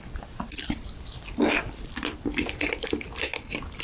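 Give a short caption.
Close-miked eating of soft layered cream cake: chewing and lip smacks, with a spoon clicking and scraping against a clear plastic cake box.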